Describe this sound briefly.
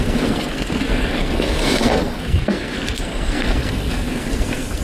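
Mountain bike riding over a rough dirt trail: continuous tyre and ride rumble, with scattered clicks and knocks as the bike rattles over the ground.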